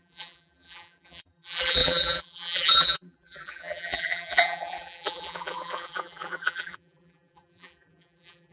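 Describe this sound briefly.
Kitchenware being handled: a rice paddle and plastic food containers clicking and knocking against each other on a counter.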